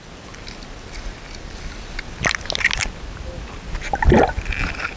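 Water sloshing and dripping as a hand-held fish is lifted from a bucket and released under the surface, with the camera dipped in the water. Two sharp clicks come about halfway through, then a louder splash a second later.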